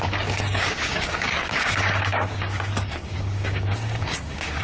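Sheets of drawing paper rustling and crinkling as a page of a large hand-made paper book is turned, with small clicks of handling; the rustle is loudest about two seconds in.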